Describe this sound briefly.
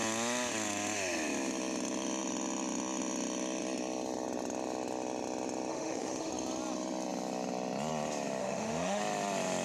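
Kingpark two-stroke petrol chainsaw running at high revs while cutting into a tree trunk. Its pitch sags and recovers several times as the chain bites into the wood and the engine comes under load.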